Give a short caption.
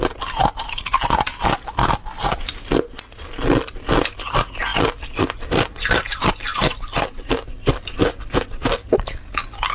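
Thin, clear ice cubes being bitten and chewed.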